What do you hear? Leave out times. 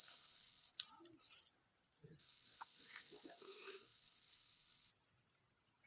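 Steady, high-pitched drone of insects in riverside forest.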